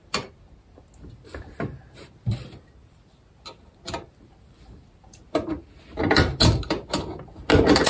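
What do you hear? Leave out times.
Small metallic clicks and taps as a snap ring is worked into its groove in a Shimano FFS front freewheel chainring assembly. The clicks are scattered.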